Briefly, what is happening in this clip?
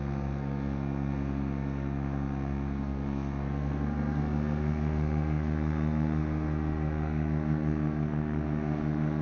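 PAP Top 80 paramotor's two-stroke engine and propeller running hard in low-level flight, heard close up from the pilot's harness. The note stays mostly steady.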